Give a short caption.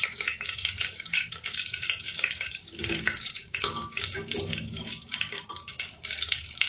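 Hot mustard oil sizzling and crackling in an aluminium pressure cooker after frying potatoes.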